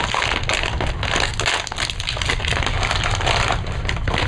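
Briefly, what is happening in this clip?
Foil Heroclix figure pack crinkling and rustling in the hands as it is opened and handled, a steady stream of irregular crackles.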